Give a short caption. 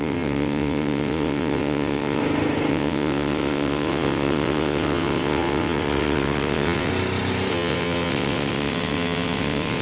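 Super stock pulling tractor's turbocharged diesel engine running at the starting line at steady revs, with a thin whine that climbs slowly in pitch.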